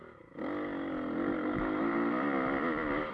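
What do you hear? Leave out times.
Honda CRF250 motocross bike's four-stroke single-cylinder engine revving up and falling back again and again as the rider accelerates and shifts round the track, with knocks and clatter from bumps.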